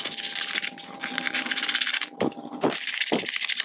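Ratchet tool driving in the screws of a plastic upper timing-belt cover: quick, even clicking in two runs, broken around the middle by a few knocks.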